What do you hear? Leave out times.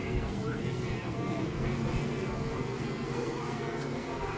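Several dirt-track stock-car engines racing together, their revs rising and falling as the cars go through the turns and down the straights.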